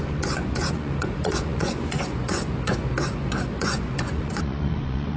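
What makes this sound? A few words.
clicking objects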